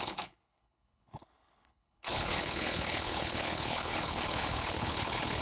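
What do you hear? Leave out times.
Electric impact wrench hammering as it drives a two-jaw puller's forcing screw, pressing the output flange off a Tremec TR3650 transmission's output shaft. Two short bursts.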